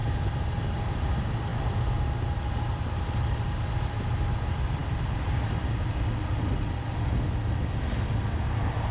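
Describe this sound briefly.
Honda 400X's parallel-twin engine running steadily while ridden at an even speed, with wind rush over the bike.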